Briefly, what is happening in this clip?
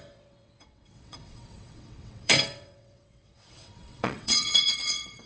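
Sharp metal-on-metal knocks with a ringing tail at the CV axle nut on the front wheel hub.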